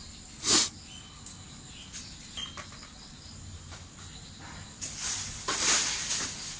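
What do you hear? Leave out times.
Steady high-pitched insect drone, with scattered short chirps.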